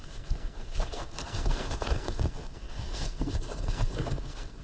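Gloved hands pressing and pulling glued canvas top fabric tight around a fiberglass quarter-window frame, giving irregular rubbing and handling noise with scattered small taps and knocks against the frame and table.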